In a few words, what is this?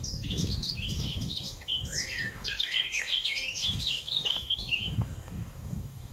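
footsteps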